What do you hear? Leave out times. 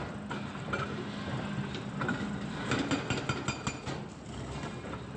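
Hydraulic breaker hammer on a Volvo EC300DL excavator pounding rock with rapid blows in bursts.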